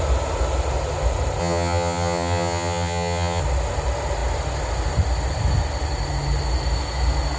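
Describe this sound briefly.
A train running through the station below.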